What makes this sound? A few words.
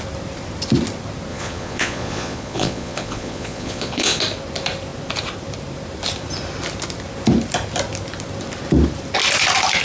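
clicks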